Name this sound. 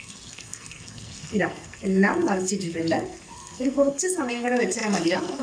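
frying oil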